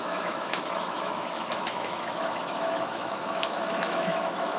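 Steady trickle and splash of running aquarium water, with scattered small taps and clicks.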